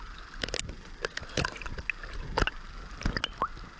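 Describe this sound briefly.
Small ocean waves lapping and slapping against a waterproof camera held at the water's surface, as irregular sharp splashy clicks.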